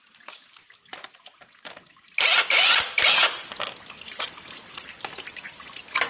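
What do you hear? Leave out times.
Cordless power driver spinning the bolts off an engine's cooling-fan hub in short bursts.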